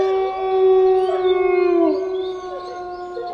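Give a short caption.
Several wolves howling in chorus.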